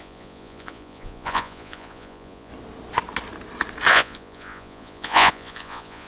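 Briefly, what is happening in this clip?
Hands working leather pieces on a cutting mat: a scatter of small sharp clicks and taps.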